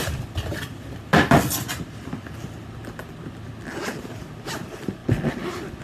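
Zipper on an FPV goggles' hard-shell carrying case being pulled open in several short rasping pulls, the longest and loudest about a second in.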